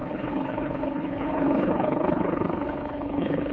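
Westland Lynx helicopter flying past overhead: a steady hum of its rotor and twin turboshaft engines, with several held tones, growing louder about a second in.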